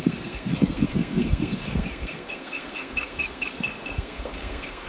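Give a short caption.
Outdoor ambience of wind and river water: a steady rush, a long run of rapid, even high ticks, and a few short high bird chirps.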